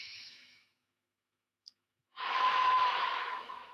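A man takes a deep breath, prompted as part of a tapping exercise. A breath in fades out about half a second in. After a short pause comes a longer, louder breath out, close to a headset microphone.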